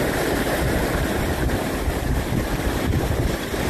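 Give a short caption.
A sea wave washing over a rocky breakwater.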